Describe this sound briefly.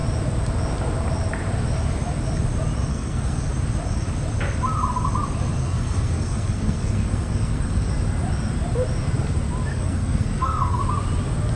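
Outdoor ambience: a steady high insect drone over a low rumble.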